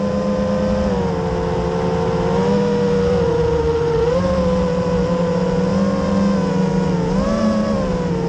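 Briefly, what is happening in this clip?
FPV freestyle quadcopter's brushless motors and propellers, heard through the onboard camera: a steady buzzing whine whose pitch rises and falls with the throttle.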